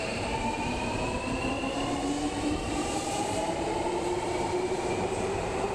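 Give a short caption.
Seibu Railway commuter train pulling out of an underground station. Its motor whine climbs in several rising tones as it accelerates, over a steady rumble of the cars running past the platform.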